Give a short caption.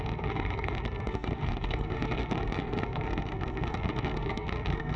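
TEM2 diesel shunting locomotive running steadily on the move, a constant engine drone with no change in pitch or load, picked up on an action camera's microphone.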